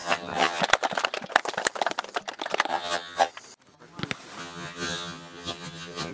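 A small group of people clapping their hands, a quick run of sharp irregular claps that stops after about three and a half seconds; men's voices follow.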